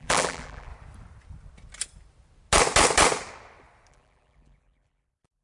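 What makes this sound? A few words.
handgun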